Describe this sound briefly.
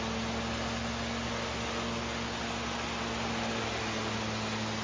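Tile and grout cleaning machine's rotary spinner tool working across a ceramic tile floor: a steady hiss of spray and vacuum suction over a low, even machine hum.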